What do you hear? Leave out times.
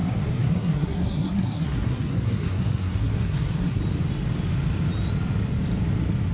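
Steady low rumble of many motorcycles idling together in a queue, with general road traffic noise.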